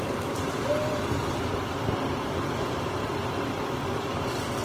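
Water running from a kitchen tap, a steady rushing noise.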